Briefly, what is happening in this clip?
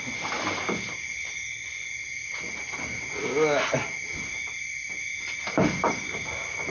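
Rustling and handling of a camouflage dome tent and its plastic groundsheet as it is set up, with a few sharp knocks, over a steady high-pitched whine.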